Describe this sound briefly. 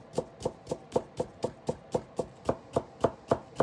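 Kitchen knife chopping burdock root on a wooden cutting board.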